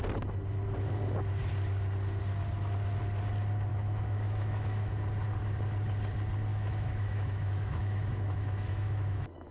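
Snowmobile engine running at a steady cruising drone while riding, with wind buffeting the microphone. The sound drops off abruptly about nine and a half seconds in.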